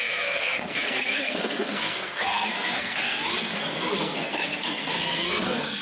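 Electric motors of radio-controlled monster trucks whining, rising and falling in pitch as the throttle is worked. A few sharp knocks come through, about half a second in and again near the end.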